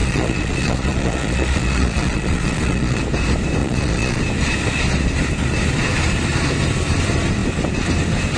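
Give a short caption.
Wheel loader's diesel engine running steadily under load while it loads a dump truck.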